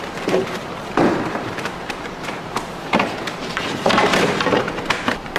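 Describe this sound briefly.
Irregular sharp wooden knocks and clatter as canoe ribs and planking are worked and driven down into a birchbark canoe hull, with people talking in the background.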